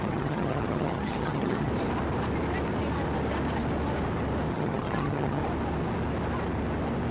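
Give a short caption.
Loud, steady rumble and wind noise from a toboggan cart running down the Badaling Great Wall slide track, with a faint hum that comes and goes.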